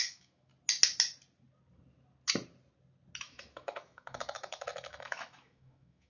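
Small hard toys being handled: a few sharp separate clicks, then about a second of fast, dense clicking rattle around the middle.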